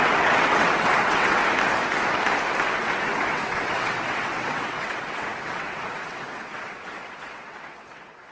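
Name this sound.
audience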